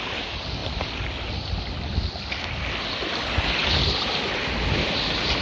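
Sea waves breaking and washing around in shallow water close to a handheld phone, with wind buffeting the microphone as a steady low rumble under the hiss of the surf.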